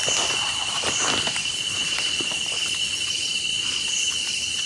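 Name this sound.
insects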